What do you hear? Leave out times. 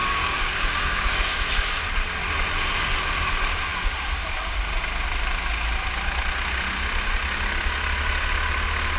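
Go-kart engine running under throttle as the kart laps, its pitch rising a few times on the straights and easing off between, over a heavy low rumble.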